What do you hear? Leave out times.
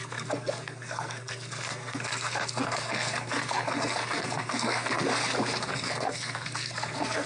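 Dog splashing in a plastic tub of water, pawing at it and plunging its head in while a garden hose runs into the tub.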